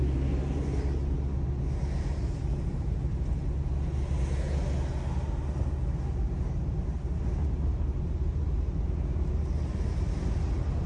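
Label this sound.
car engine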